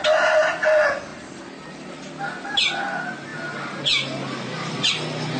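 A loud, harsh rooster-like crow lasting about a second at the start. It is followed by a run of sharp, high notes sweeping downward, about one a second, from a caged long-tailed shrike (cendet). Under the notes is a low steady hum.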